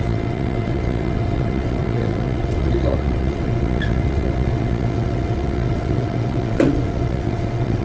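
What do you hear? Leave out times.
Steady low machine hum with a few faint steady tones, from refrigerated display coolers, under faint clicks and taps as plastic roller bearings are pressed into a roller grill's stainless steel side panel.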